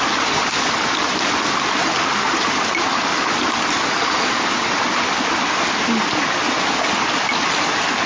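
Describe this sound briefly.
A rocky forest creek's water running steadily over stones, with a few faint, brief clicks.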